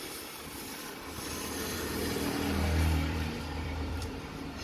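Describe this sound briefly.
Motorcycle roller chain clinking as the new chain, joined to the old one, is pulled through over the rear sprocket.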